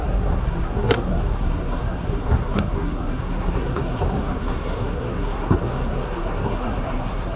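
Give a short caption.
Steady low rumble of city traffic heard from inside a slow-moving car.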